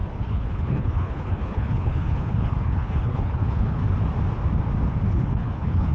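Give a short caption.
Car driving on the road.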